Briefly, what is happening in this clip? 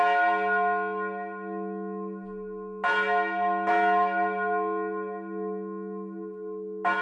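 Large bronze church bell with strike tone f', cast in 1899 by M. & O. Ohlsson of Lübeck and 110 cm across, swinging and ringing, heard from inside the belfry. The first clapper strikes come unevenly with long gaps.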